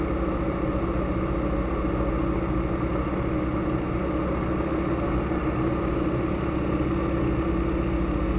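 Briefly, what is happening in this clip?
Zlin Z-37A Čmelák's nine-cylinder Walter M462 radial engine and propeller running steadily in flight, heard from inside the cockpit.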